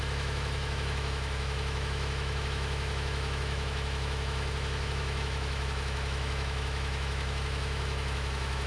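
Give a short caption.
1974 Ford 3550 industrial tractor engine idling steadily, with no change in speed.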